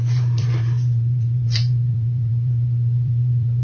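A steady low hum, with a brief soft swish of paper cards being handled just under two seconds in.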